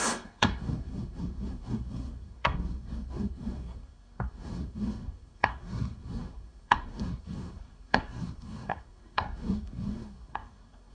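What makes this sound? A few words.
rolling pin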